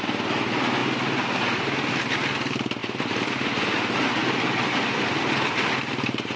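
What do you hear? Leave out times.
Motorcycle engines running at steady high revs as they circle the wall of a well of death.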